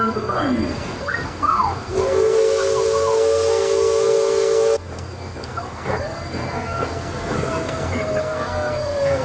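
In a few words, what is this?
steam whistle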